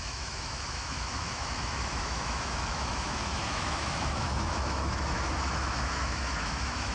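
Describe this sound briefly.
Outdoor rushing noise: a steady low rumble of wind on the microphone.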